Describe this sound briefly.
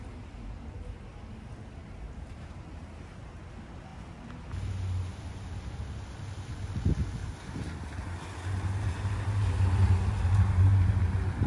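Steady low background.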